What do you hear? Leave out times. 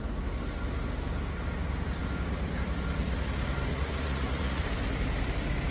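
Diesel engine of a parked Pierce aerial ladder fire truck running steadily at idle, a low, even drone.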